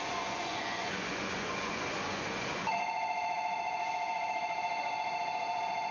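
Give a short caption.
JR East 200 series Shinkansen standing at the platform, its onboard equipment giving a steady high whine over station background noise.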